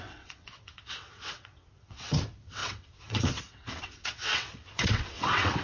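Hand tools being handled: a few sharp metal clinks and knocks, the loudest a little past five seconds in, with rustling and shuffling between.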